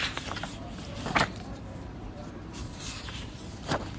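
Paper pages of a spiral-bound sketchbook being turned by hand, with short rustles and two sharp clicks as pages are flipped and handled.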